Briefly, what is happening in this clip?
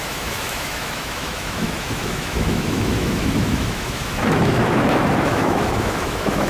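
Steady heavy rain with several rolls of thunder.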